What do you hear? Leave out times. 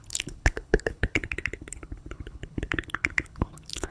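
Close-miked ASMR mouth sounds: wet tongue and lip clicks and smacks, coming in quick runs of clicks.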